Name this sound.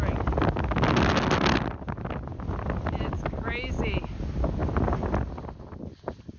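wind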